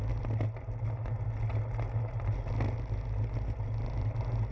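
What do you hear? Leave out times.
Steady low rumble with scattered rattling clicks from a bicycle rolling over a brick-paved street, picked up through a seat-post-mounted GoPro Hero 4.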